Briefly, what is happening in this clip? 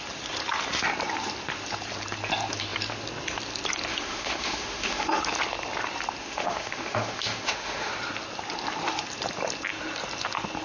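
Close-miked eating of fufu and chicken by hand: chewing, lip smacks and mouth sounds, with scattered short clicks and smacks throughout.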